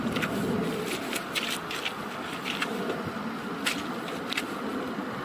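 Rubber boots stepping through wet grass and mud, with short scraping and rustling sounds at irregular intervals over a steady outdoor hiss.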